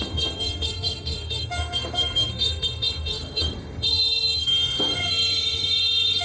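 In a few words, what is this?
motorcycle horn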